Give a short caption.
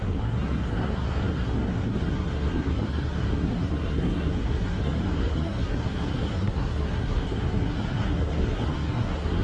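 Steady low rumble of travelling along a road in a moving vehicle, with wind buffeting the microphone. Faint higher engine tones come and go briefly a couple of times.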